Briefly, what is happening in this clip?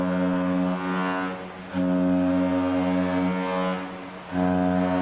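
Great Lakes freighter's horn blowing long, deep blasts.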